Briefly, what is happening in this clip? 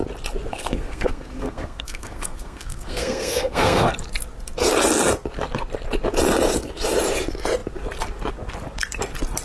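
Close-miked eating of rice noodles in soup: noodles slurped up from a spoon, with chewing and soft bites between the slurps, in irregular runs.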